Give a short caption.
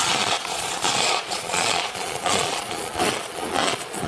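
Close-up biting and chewing of balls of packed shaved ice, a continuous run of crisp, irregular crunches.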